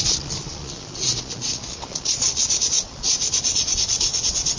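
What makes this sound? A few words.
sandpaper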